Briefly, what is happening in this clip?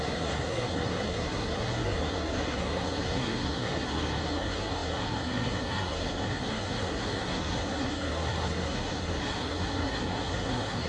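F-16 jet engine at takeoff power with air rushing over the airframe, heard from a camera mounted on the jet through the takeoff roll and liftoff. A steady, loud, dense noise that holds level throughout.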